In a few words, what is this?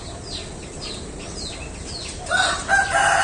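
rooster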